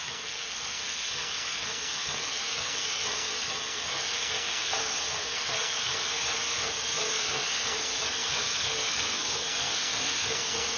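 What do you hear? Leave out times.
Replica 1850s–1870s American-type 4-4-0 steam locomotive venting steam, with steam blowing from around its cylinders as it approaches.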